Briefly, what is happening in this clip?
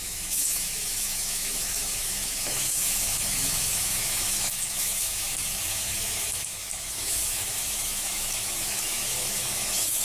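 Spiced elephant-foot yam cakes (dhoka) shallow-frying in hot oil in a kadai: a steady sizzle. The sizzle swells briefly several times as more cakes are slid into the oil.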